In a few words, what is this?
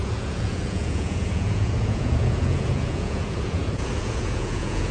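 traffic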